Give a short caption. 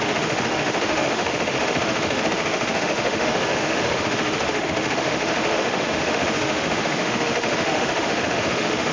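Recorded machine-gun fire.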